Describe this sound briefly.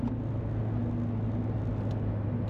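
Big-turbo Mitsubishi Lancer Evolution X's turbocharged four-cylinder engine droning steadily in the cabin at cruising speed, with road and wind noise.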